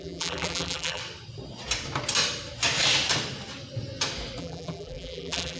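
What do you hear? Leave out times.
Pliers and fingers handling a TV's thin sheet-metal backplate while pressing a glued LED backlight strip into place: irregular light clicks and taps with a few short scraping, rubbing sounds.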